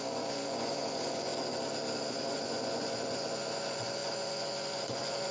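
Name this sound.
electric motor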